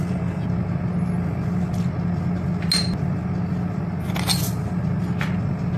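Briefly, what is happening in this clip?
Kitchen handling sounds around a stainless-steel bowl.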